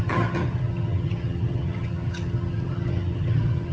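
Steady low electrical hum of a running kitchen appliance, with a few short crisp clicks of someone biting and chewing a flaky puff pastry early on.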